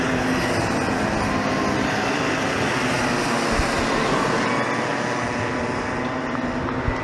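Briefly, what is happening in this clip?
Several small two-stroke kart engines buzzing around the track, their pitches overlapping and rising and falling as the karts accelerate and lift through the corners.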